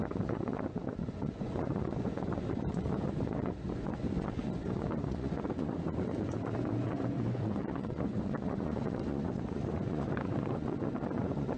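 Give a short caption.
Car driving on a road, heard from inside the cabin: steady road and wind noise with the engine running underneath.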